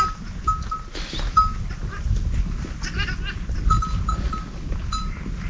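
Small neck bells on a sheep flock clinking irregularly as the animals move, each ring short and clear, over a steady low rumble.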